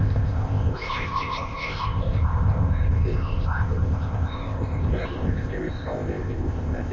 Nida, Lithuania - Playground near the lagoon
Recordist: Liviu Ispas. Recorded in a children's playground. Kids playing, birds, cars in the distance, two teenagers talking close by and someone laughing at the end. Recorded with ZOOM H2N Handy Recorder.